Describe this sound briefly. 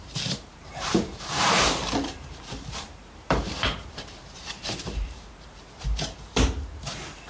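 Laminate floor planks being slid into place and pressed together: irregular wooden knocks and clicks with short scraping sounds of board against board.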